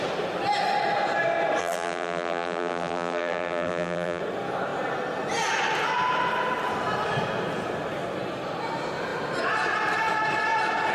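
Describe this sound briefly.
Raised, high-pitched voices call out in four stretches, echoing in a large hall, over a steady murmur.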